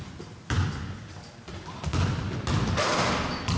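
Several dull thumps at uneven intervals, with a short rush of noise about two and a half seconds in and faint high squeaks near the end.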